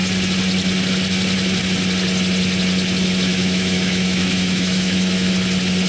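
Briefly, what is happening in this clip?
AutoGyro MTOsport gyroplane in cruise flight: its pusher engine and propeller drone steadily at one even pitch, with a constant rush of wind across the open cockpit.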